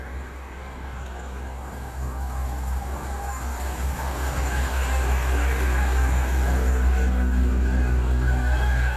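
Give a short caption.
Class 158 diesel multiple unit pulling away and passing close by, its underfloor diesel engines throbbing in a steady pulse that grows louder as it approaches.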